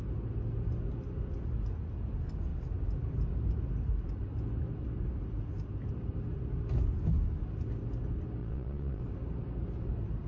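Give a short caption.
Car cabin noise while driving: a steady low rumble of tyres and engine.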